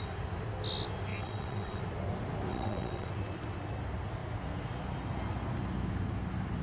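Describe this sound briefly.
A distant intermodal freight train rolling across a long bridge, a steady low rumble that holds throughout.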